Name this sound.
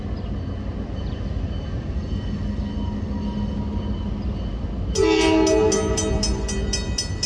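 crossing bell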